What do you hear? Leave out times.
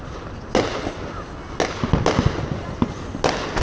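Aerial fireworks bursting.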